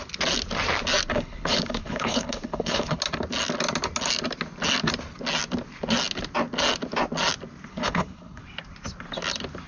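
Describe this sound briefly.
Hand ratchet clicking in quick runs of strokes as screws on the engine-bay air-box cover are loosened.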